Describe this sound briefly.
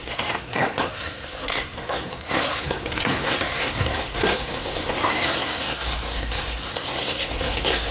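Plastic bubble wrap crinkling and foam packing peanuts rustling as a bottle is unwrapped and dug out of a shipping box, with irregular sharp crackles.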